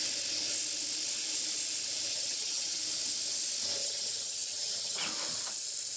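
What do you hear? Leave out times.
Belt sander running with a small part pressed against its moving abrasive belt, grinding it thinner.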